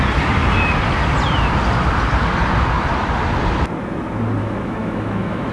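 Outdoor railway-station background: a steady rumble and hiss that cuts off suddenly about four seconds in. It is followed by a quieter, steady low hum.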